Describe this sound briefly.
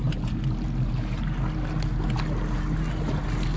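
Boat engine running steadily, a low even hum with a deep rumble beneath, over water sloshing against the hull, with a few small clicks.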